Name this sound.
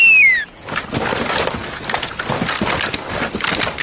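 horse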